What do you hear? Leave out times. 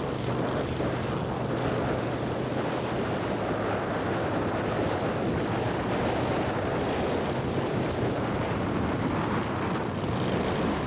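A boat's outboard motor running steadily at speed.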